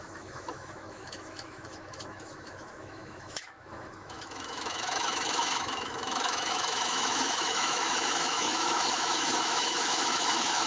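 A few light clicks and taps at first, then from about four seconds in a Record Power wood lathe spinning an oak blank while a turning chisel cuts its end grain: a steady scraping hiss of the cut over the hum of the lathe.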